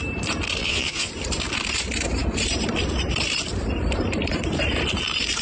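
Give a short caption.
Cat chewing and licking a pink jerky lollipop treat on a stick: an irregular run of small crunching clicks.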